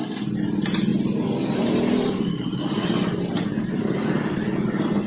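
An engine running steadily, with a few light clicks.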